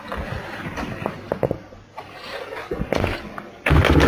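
Hot water poured from an electric kettle into a stainless steel stockpot of sugar syrup, with a spoon stirring and clicking sharply against the pot several times.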